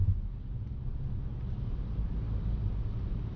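Opel Insignia driving slowly on a slushy, salted road, heard from inside the cabin: a steady low rumble of engine and tyres.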